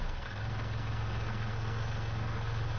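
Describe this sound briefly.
Kubota L3301 tractor's three-cylinder diesel engine running steadily as the tractor moves in on its pallet forks.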